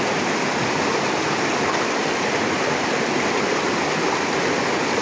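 Fast-flowing river rapids rushing steadily, white water churning just below the bank.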